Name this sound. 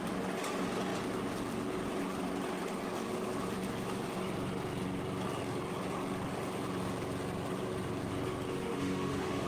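lawn mower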